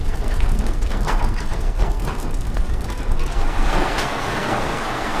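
Steady heavy rain: many separate drops tapping, thickening into a denser, louder hiss about three and a half seconds in.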